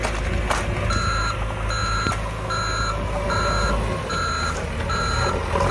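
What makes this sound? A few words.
reversing alarm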